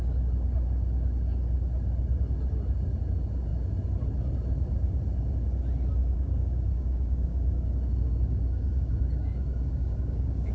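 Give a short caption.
Cabin noise inside a coach on the road: a steady low engine and tyre rumble.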